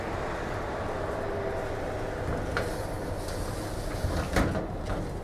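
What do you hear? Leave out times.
Metal baking trays sliding onto the racks of a convection oven.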